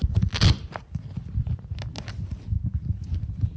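Handling noise close to the microphone: irregular knocks, rustles and dull thumps, with one loud sharp rustle or bump about three-quarters of half a second in.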